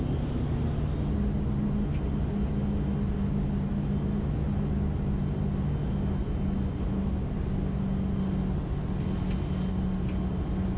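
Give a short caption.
Kodiak 100's Pratt & Whitney PT6A-34 turboprop and propeller droning steadily inside the cabin on final approach.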